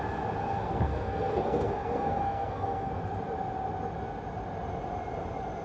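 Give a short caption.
Hankyu 8000 series electric train with Toshiba GTO-VVVF inverter control, heard running from inside the car.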